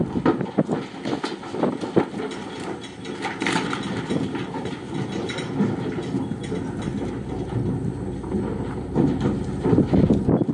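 Cattle hooves clattering and knocking on the metal ramp and floor of a livestock trailer as cows come off it. The knocks are scattered and irregular, busiest at the start and again near the end.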